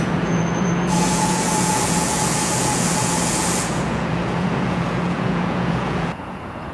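NJ Transit bi-level train standing at the platform with a steady electric hum. About a second in, a loud hiss of compressed air from the train's air brakes runs for about three seconds and stops suddenly. The hum cuts out abruptly near the end, leaving a quieter background.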